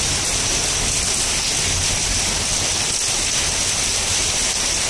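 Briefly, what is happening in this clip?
Steady heavy rain falling and pattering on surfaces.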